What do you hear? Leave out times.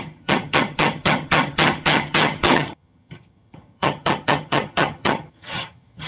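Hammer driving nails into wooden boards.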